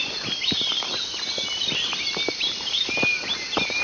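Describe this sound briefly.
Early-morning chorus of many birds, with dense overlapping high chirps and short trills throughout, and scattered soft clicks.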